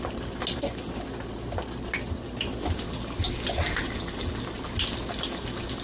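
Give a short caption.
Flour-coated chicken pieces deep-frying in hot oil: a steady sizzle broken by irregular sharp crackles and pops.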